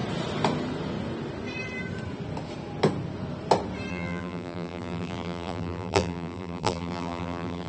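A cleaver strikes into the spiky husk of a durian in sharp knocks, about five in all. A cat meows twice, briefly, about two seconds in and again about four seconds in.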